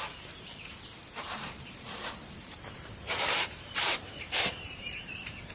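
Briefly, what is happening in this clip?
A steady high-pitched insect chorus.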